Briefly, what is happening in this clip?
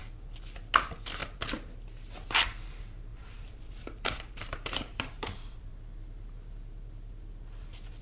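A deck of tarot cards being shuffled by hand.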